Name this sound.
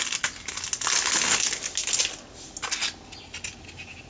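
plastic wrapping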